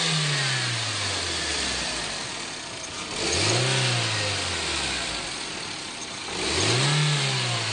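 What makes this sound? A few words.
car engine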